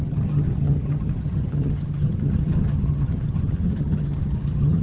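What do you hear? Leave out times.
Steady rain falling, with thunder rumbling.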